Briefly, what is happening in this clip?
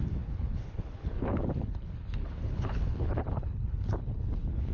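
Wind buffeting the microphone.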